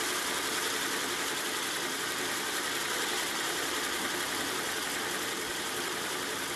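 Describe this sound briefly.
Spinning wheel firework hissing steadily as it throws sparks, its sound played in reverse.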